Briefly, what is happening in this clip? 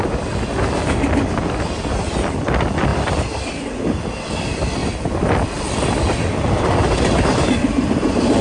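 Freight train of container flatcars rolling past at close range: a steady rumble of steel wheels with frequent clicks over the rail joints.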